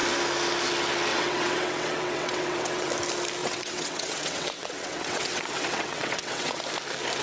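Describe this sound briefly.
Walking excavator with a tree-harvester head working: its engine and hydraulics run with a steady whine, under scattered cracks and knocks of wood.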